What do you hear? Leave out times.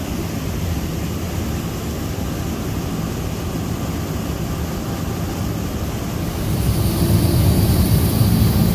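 Steady mechanical roar of running machinery.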